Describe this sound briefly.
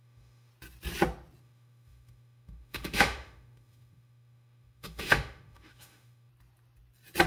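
Chef's knife chopping an onion on a plastic cutting board.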